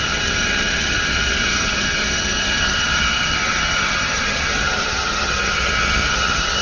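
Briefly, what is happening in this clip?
Circular saw blade on a CNC router spinning and cutting through a wooden sheet.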